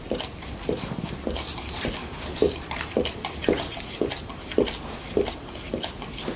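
Golden retriever mother mouthing and nibbling her 9-week-old puppy in play, heard faintly: soft short grunts about twice a second with small mouth clicks and chewing noises.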